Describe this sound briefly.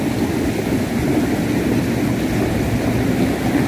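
Water running steadily along a small open channel that feeds a water-powered grain mill.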